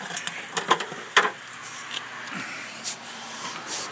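A few sharp knocks and clicks, about four in the first second and a half and one more near the end, over a steady faint hiss: the knocks of moving about among hand tools and wooden blocks.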